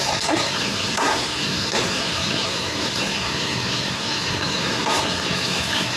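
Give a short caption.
Maida-dough snacks (papdi and nimki) deep-frying in hot oil in a steel pan, a steady low sizzle.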